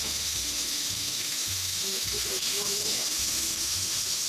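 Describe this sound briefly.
Thin chicken strips sizzling steadily in very hot vegetable oil in a wok, stirred and turned with a wooden spoon.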